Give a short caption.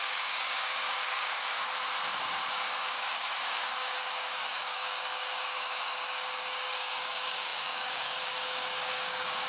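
Bombardier Global Express business jet's twin Rolls-Royce BR710 turbofans running at taxi power: a loud, steady rushing whine with high whistling tones.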